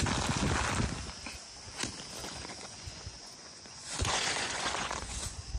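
Bundles of harvested rice stalks beaten down hard to thresh the grain: three sharp thwacks about two seconds apart, with the rustle of straw and scattering grain between the strokes.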